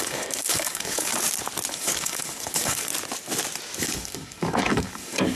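Footsteps through dry weeds and brush, with an irregular run of crackling and snapping twigs and stems underfoot.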